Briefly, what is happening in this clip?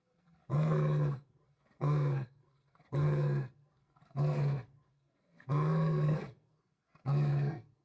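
Male lion roaring in a bout.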